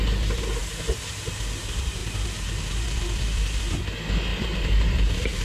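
Chicken cubes sizzling in hot oil in a pot, a steady hiss. A wooden spatula stirs and knocks against the pot a few times near the start and again near the end.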